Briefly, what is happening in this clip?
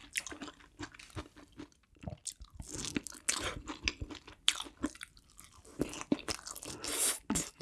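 Close-miked chewing and wet mouth sounds of a person eating kimchi stew with pork, with many irregular sharp clicks and smacks.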